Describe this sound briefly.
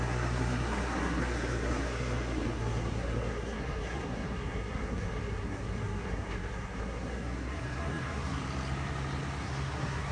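Big farm tractor diesel engines working hard as they tow mud-stuck trucks out on tow straps, running steadily under load.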